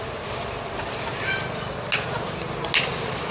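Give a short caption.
Scissors snipping at a wild dwarf honeybee comb hung on a stick.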